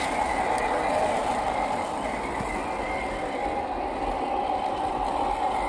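A 1/10-scale RC crawler's electric motor and gears whining steadily as it crawls over sandy mounds.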